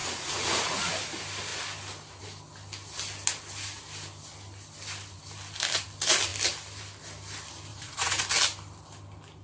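An 18 kg weighted vest being pulled on and adjusted: fabric rustling and crinkling, with a few short tearing bursts as its straps are fastened, over a steady low hum.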